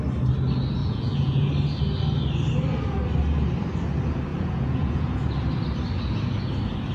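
Outdoor street ambience: a steady low rumble of distant traffic, with a high twittering in the first three seconds and faintly again later.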